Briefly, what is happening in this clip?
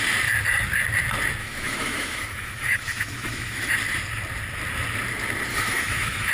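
Snowboard sliding and carving over packed snow, an uneven scraping swish that comes and goes.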